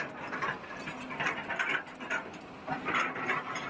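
Hyundai 210 excavator's diesel engine running, with irregular metallic clicking and rattling.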